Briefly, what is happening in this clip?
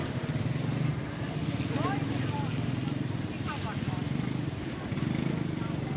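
Busy street ambience: traffic and motorbike engines running steadily, with people talking in the background.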